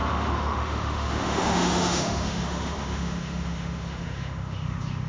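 Outdoor ambience: a bird calling a long series of short falling chirps, about three a second, over a low steady hum like distant traffic, with a brief hiss about two seconds in.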